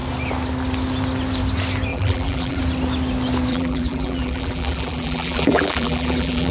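Footsteps wading through tall dry grass, the stalks rustling and brushing past. There is one loud, sharp crackle near the end.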